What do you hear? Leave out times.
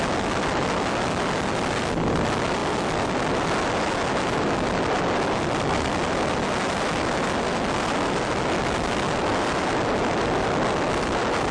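Steady rush of wind noise over the onboard microphone of an FPV model plane in gliding flight, with no motor sound: the motor is drawing almost no current.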